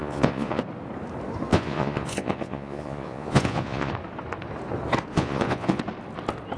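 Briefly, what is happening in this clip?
Aerial fireworks shells bursting in quick succession: a dense, uneven run of bangs over a continuous rumble.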